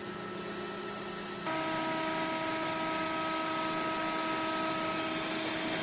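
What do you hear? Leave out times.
Hydraulic power unit of a press running under load.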